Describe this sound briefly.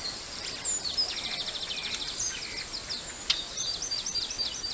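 Outdoor woodland sound of several wild birds calling: scattered chirps and quick rattling trills.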